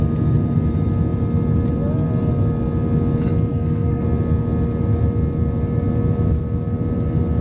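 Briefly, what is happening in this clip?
Jet airliner's turbofan engines spooling up to takeoff thrust, heard from inside the cabin.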